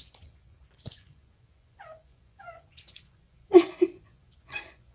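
Munchkin kitten chattering in a delicate, thin voice: soft, short falling chirps about two seconds in, then louder chirps near four seconds and again near five.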